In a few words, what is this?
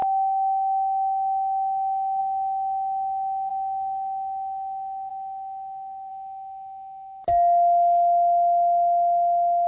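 chime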